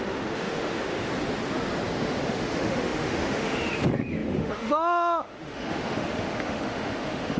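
Steady wash of ocean surf breaking on the beach, with wind buffeting the microphone. A little after four and a half seconds in, a voice gives one short high-pitched call.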